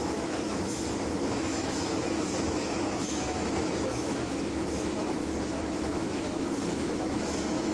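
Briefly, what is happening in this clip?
MTR M-Train electric multiple unit running at speed through a tunnel, heard from inside the car: a loud, steady rumble of wheels on rail with high-pitched wheel squeals coming and going.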